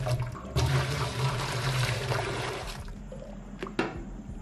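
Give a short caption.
Boiled-down liquid being poured into a stainless steel vessel.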